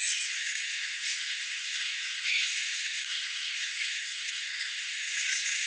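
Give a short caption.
Small ground-feeding songbirds, dark-eyed juncos and golden-crowned sparrows, feeding on seed on gravel: scattered soft pecking clicks.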